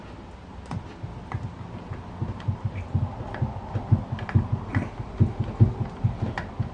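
Irregular small clicks and light knocks as the air rifle and tools are handled, sparse at first and coming more often and a little louder from about two and a half seconds in.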